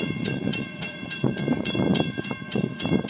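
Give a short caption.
Mechanical grade-crossing bell, a WCH first-generation type, ringing with rapid, even strokes over the rumble of tank cars rolling past on the rails.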